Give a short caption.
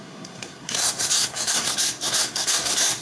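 Pumpkin flesh being grated on the medium holes of a stainless-steel box grater.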